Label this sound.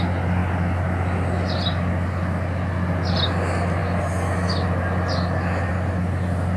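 bird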